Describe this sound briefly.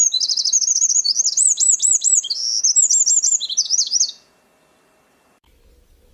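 Songbirds singing.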